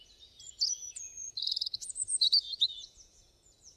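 Birdsong: a string of high chirps, whistles and a quick trill, loudest in the middle and fading away near the end.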